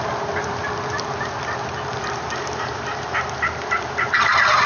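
Wild Osceola turkey gobbler gobbling. A few short notes come first, then one loud rattling gobble about four and a half seconds in that fades over about a second.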